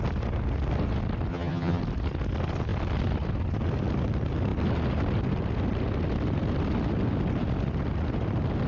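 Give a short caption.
Skydiving freefall wind blasting over a camera's microphone: a loud, steady, deep rush of air buffeting the mic without a break.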